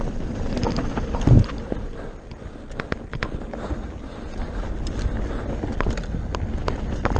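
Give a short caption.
Enduro mountain bike descending a dirt and gravel trail at speed: a steady rush of tyre and wind noise, broken by frequent clicks and rattles from the bike over bumps and a few heavier thumps.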